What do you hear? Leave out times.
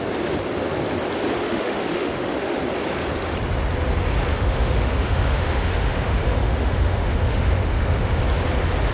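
Steady outdoor noise of wind and sea surf.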